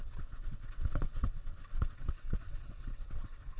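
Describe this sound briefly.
Mountain bike being ridden over a rough cross-country trail: a constant low rumble of wind on the microphone, with irregular knocks and rattles from the bike hitting bumps.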